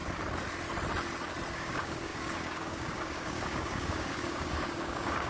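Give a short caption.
Yamaha dirt bike engine running steadily while being ridden, its pitch shifting up and down a few times.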